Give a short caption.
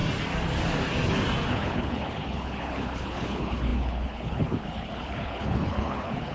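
Outdoor road-traffic ambience picked up by an action camera's microphone on a lakeside walk, with low rumbles of passing cars.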